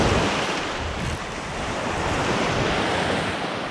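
Ocean surf breaking and washing up a sandy beach, swelling loudest near the start, with wind on the microphone.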